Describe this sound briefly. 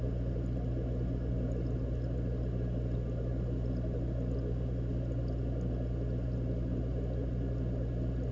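Aquarium air stones bubbling, heard underwater inside the tank as a steady muffled rushing over a constant low hum, with faint scattered ticks.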